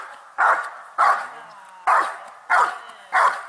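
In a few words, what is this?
dog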